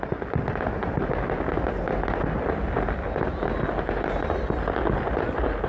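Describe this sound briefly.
Fireworks display.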